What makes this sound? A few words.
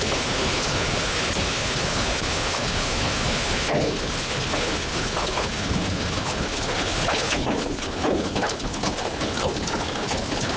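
rain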